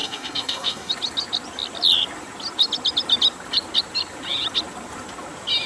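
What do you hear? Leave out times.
Red siskin singing: rapid twittering phrases and fast trills in quick, nearly unbroken bursts, over a steady background rush of flowing water.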